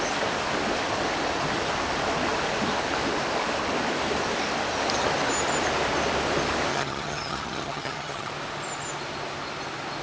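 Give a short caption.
Steady rush of flowing river water.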